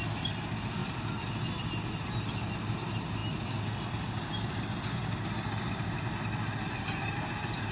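Heavy road vehicle running at a steady pace: a constant low engine drone with continuous road noise.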